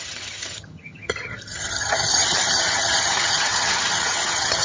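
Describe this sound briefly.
Chopped vegetables sizzling and frying in a wide, shallow steel pan over charcoal, with a metal spatula scraping and clicking against the pan as they are stirred.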